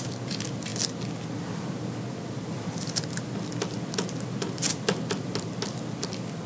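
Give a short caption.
Paintbrush dabbing and stroking Mod Podge onto wet tissue paper over a small wooden cutout: faint, irregular light ticks and crinkly scratches in loose clusters, over a faint steady hum.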